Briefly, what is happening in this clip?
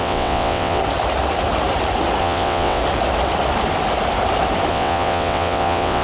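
Pond water rushing steadily through a breach dug in a beaver dam as the pond drains.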